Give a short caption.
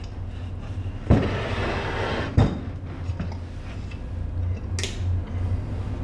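Aluminium-extrusion frame of a small 3020 desktop CNC router being handled, lifted out of its foam packing and set down on a workbench: scattered knocks and clunks.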